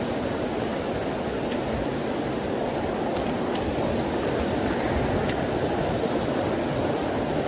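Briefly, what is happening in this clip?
Glacier-fed mountain river, the Bhagirathi (Ganga), rushing steadily in a continuous loud roar of white water.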